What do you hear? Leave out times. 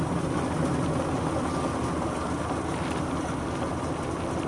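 Maxxi Bimo 102L rice combine harvester running steadily while it works a flooded paddy.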